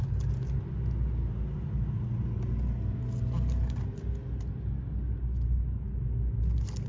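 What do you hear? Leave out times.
Handling noise from a plastic syrup bottle being turned in the hands.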